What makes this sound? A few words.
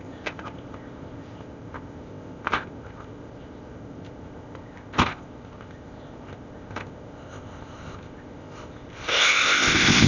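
drill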